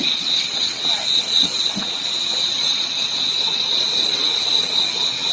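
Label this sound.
insects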